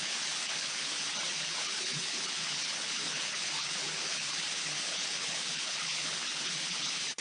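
Steady rushing of a 120-foot waterfall pouring into its pool, an even hiss of falling water with no let-up, broken only by a brief dropout near the end.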